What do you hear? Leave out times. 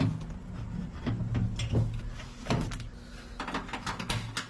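Scattered knocks, clicks and clatter of bolts and hand tools against sheet metal as a car's battery tray is bolted back in at the inner fender. A steady low hum runs underneath at times.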